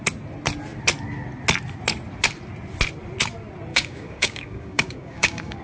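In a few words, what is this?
snail shell cracking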